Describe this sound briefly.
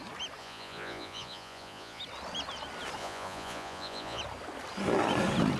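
Small birds chirping over a river.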